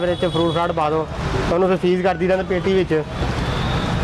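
A man talking close to the microphone, with steady street noise behind him.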